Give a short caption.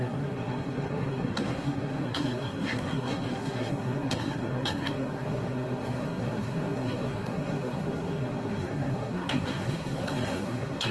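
Egg fried rice with minced pork being stir-fried in a wok: steady sizzling over a low hum, with frequent clicks and scrapes of a metal spatula against the wok.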